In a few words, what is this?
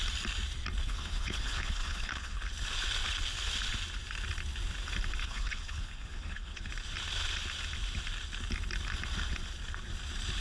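skis on snow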